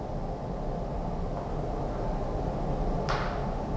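Steady low rumble of room noise picked up by a clip-on microphone during a pause in speech, with a brief hiss about three seconds in.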